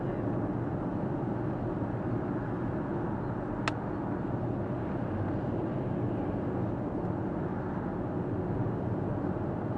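Steady road and tyre noise of a car driving at highway speed, heard from inside the cabin, with a single sharp click about three and a half seconds in.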